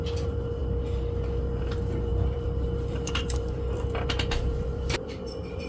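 Oil-paint brush dabbing and tapping on the canvas: faint, scattered light clicks and taps, a few seconds apart, over a steady low hum that drops away about five seconds in.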